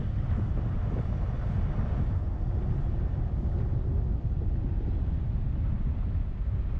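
Steady low rumble of a car on the move, with wind buffeting the microphone over the road noise.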